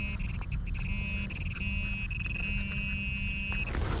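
Handheld metal-detecting pinpointer, an XP MI-6, sounding a continuous high buzzing tone held over a buried metal target in the hole. The tone wavers a little and cuts off shortly before the end.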